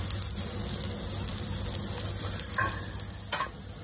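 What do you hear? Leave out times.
Quinoa and mashed-potato patties shallow-frying in a little oil in a nonstick pan: a steady, light sizzle with fine crackling.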